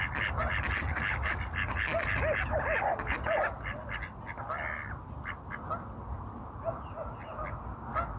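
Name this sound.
duck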